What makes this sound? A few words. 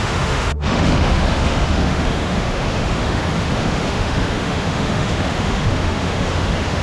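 rain and water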